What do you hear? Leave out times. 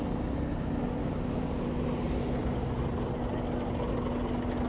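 City street traffic: a continuous wash of vehicle engines and tyres.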